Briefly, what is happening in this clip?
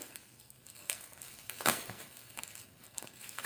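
Black plastic parcel wrapping crinkling and crackling as it is handled and its packing tape is cut open.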